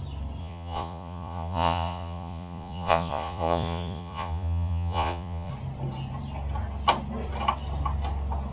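Irregular light clicks and knocks, about one a second, from hands working metal parts inside a VW T2 passenger door cavity. A steady low engine drone from a mini excavator runs underneath.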